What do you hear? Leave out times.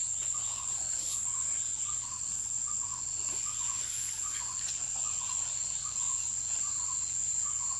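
Insects trilling, one steady high-pitched note that never lets up.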